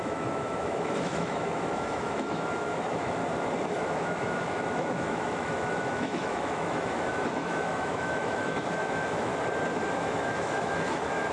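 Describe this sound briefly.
Chichibu Railway 5000 series electric train running, heard from the front of the car. Its motor whine rises slowly and steadily in pitch as the train gathers speed, over steady wheel-on-rail rumble with a few sharp clicks from the rail joints.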